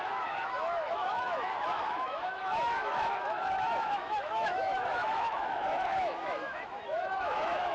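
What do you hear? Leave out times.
A large crowd, many voices calling out at once and overlapping, loud and continuous.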